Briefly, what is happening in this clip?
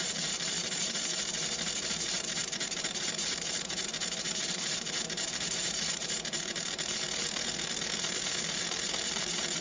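Laser engraving machine running steadily as it engraves a logo into a silver coin: an even whirring noise with several steady tones under it, no change in pace.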